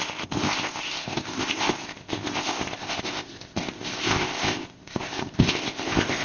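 Bubble wrap being pulled off the end of a speaker cable and crumpled by hand, crinkling and crackling in a run of irregular bursts that die down near the end.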